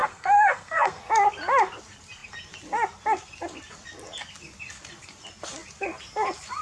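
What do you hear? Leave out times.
Young puppies whimpering and squeaking in short, repeated cries while they suckle and jostle at their mother's teats.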